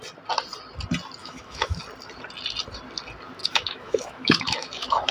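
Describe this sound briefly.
Close-up eating sounds: fingers squishing and mixing rice with curry on a steel plate, with irregular wet mouth smacks.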